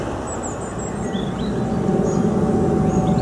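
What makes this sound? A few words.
bird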